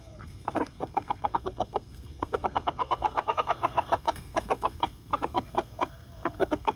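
Rooster food-calling (tidbitting): a rapid run of short clucks, about six a second, with a brief pause about two seconds in. It is the call a rooster makes to bring his hens over to food he has found, a sign of a rooster that looks after his flock.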